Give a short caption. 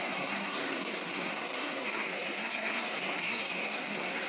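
Plano milling machine running steadily while machining T-slots in a cast-iron bed, a loud, even mechanical noise.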